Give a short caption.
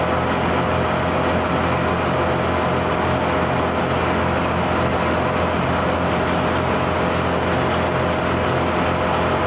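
Heavy engine running steadily at constant speed, an unbroken hum of even pitch and level.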